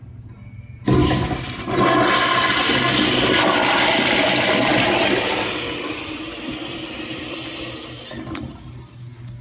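Toilet flushing: a sudden rush of water starts about a second in, swells to its loudest a second later, then tapers off steadily and fades out near the end as the bowl empties and refills.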